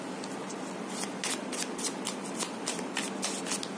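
A mini tarot deck being shuffled by hand: a run of quick, irregular clicks and flicks of the cards against each other, starting about half a second in.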